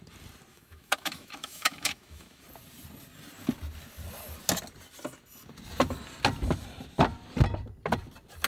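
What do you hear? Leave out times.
Irregular knocks and clacks of camping cookware being handled and of a homemade folding wooden table being opened out and set up.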